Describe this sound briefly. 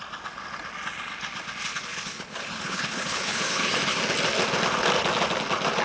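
Small engine of a radio-controlled model airplane running at low throttle after landing, growing steadily louder as the plane taxis in toward the microphone.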